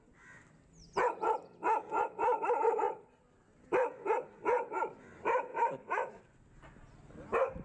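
A tan short-haired dog barking at a man it barks at whenever it sees him, in two quick runs of about seven barks with a short pause between, plus a single bark near the start and near the end.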